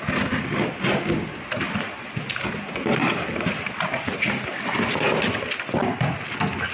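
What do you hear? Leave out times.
A cardboard shipping box being opened by hand.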